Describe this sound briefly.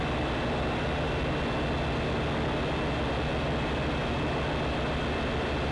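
WLtoys V959 quadcopter's motors and propellers whirring in flight, heard loud and close through its own onboard camera microphone. A steady high whine rides on a dense hum, its pitch shifting slightly as the throttle changes.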